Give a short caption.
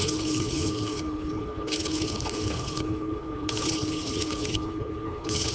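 Stick (MMA) welding with a 2.5 mm electrode at 76 A.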